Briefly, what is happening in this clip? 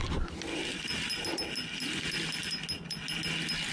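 Spinning reel being cranked to reel in a hooked fish, its gears giving a run of fast, irregular ticks.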